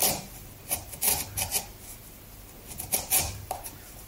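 Hand chisel paring wood out of a shallow hinge recess: a handful of short, quiet scrapes as the edge cuts and levers out fibres, with the sharpest ones near the start and about three seconds in.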